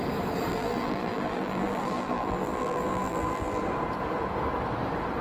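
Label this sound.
train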